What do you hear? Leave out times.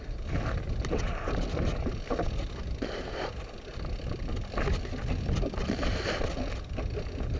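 Mountain bike rattling down a rocky, rooty trail: tyres bumping over stones with many short clicks and knocks from the bike, over a steady low rumble.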